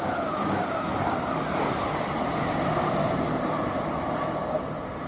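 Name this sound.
train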